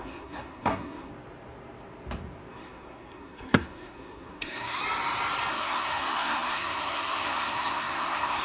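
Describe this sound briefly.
A few sharp knocks and clatters of things being handled on a workbench.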